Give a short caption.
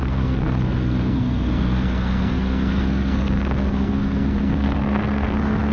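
Motorcycle engine running at road speed, its note rising and falling several times as the throttle changes, with wind rushing over the microphone.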